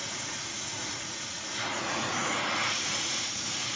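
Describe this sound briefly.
Oxy-acetylene welding torch flame hissing steadily as it heats steel plate.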